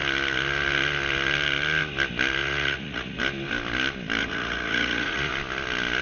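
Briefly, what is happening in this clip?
Dirt bike engine working uphill on a trail, its revs rising and falling constantly, with the throttle briefly shut off several times.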